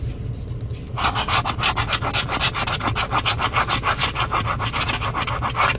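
A coin scratching the latex coating off a scratch-off lottery ticket. Rapid back-and-forth scraping strokes, about eight a second, begin about a second in.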